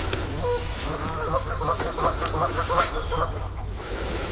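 Waterfowl on the lake calling: a quick run of short clucking calls about a second in, fading out after about three seconds.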